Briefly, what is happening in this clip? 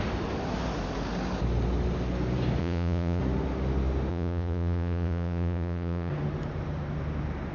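Road traffic with vehicle engines running.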